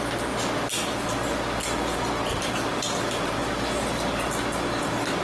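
Close-up eating sounds of fried chicken being chewed, with scattered short, sharp mouth clicks over a steady low hum.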